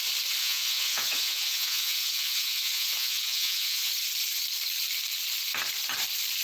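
Oil sizzling steadily in a wok as green chillies and spring onions fry with prawns, with a few short scrapes of a metal spatula against the wok.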